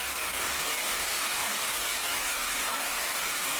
Soundscapes > Nature
A recording of water flowing through a stream at Wolseley Nature reserve.
flowing, field, birds, nature, wildlife, reserve, ambience, recordings, water, stream